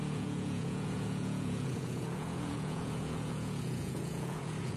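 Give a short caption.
Freshly tuned-up Yamaha Aerox scooter engine running at a held fast idle.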